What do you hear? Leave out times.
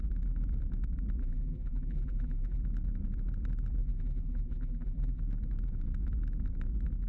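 Steady wind buffeting on a bicycle-mounted camera's microphone, mixed with tyre rumble from riding on asphalt.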